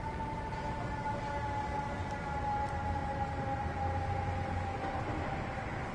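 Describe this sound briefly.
Chicago 'L' train passing, its whine of several tones sliding slowly down in pitch over a steady low rumble.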